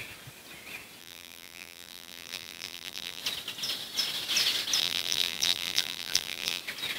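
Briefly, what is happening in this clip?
Several songbirds singing and calling in waterside trees and reeds.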